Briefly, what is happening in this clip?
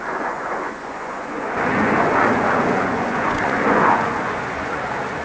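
Jet aircraft noise on an airport apron.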